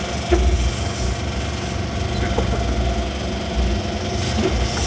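A sportfishing boat's engines running at low speed: a steady low rumble with a faint hum above it.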